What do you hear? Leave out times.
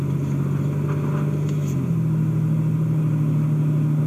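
Car engine and tyre noise heard from inside the cabin as the car drives at low speed.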